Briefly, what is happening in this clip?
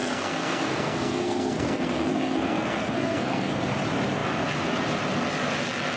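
A pack of eight-cylinder dirt-track stock cars racing at full throttle. Their engine notes overlap and rise and fall in pitch as they rev through the turns and pass by.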